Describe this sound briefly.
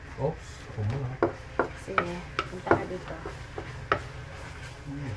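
Wooden spatula stirring chopped onions in a wok, with a series of sharp, irregularly spaced knocks and scrapes against the pan.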